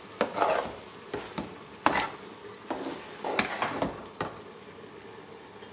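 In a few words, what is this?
spoon stirring pot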